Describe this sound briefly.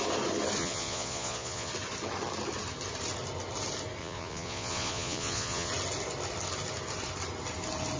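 Vacuum cleaner running over carpet, its motor steady while a chunky debris mix rattles up through it. It swells louder a few times as it is pushed through the debris.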